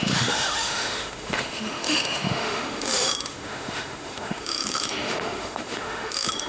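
Spinning fishing reel being cranked in several short spells, its gears giving a high ratcheting whir as line is wound in.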